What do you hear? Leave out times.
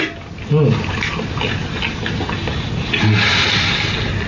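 Forks clinking and scraping against plastic takeout trays, with close-up chewing and mouth noises of people eating.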